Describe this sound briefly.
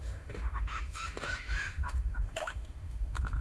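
Scattered short bird calls over a low outdoor rumble.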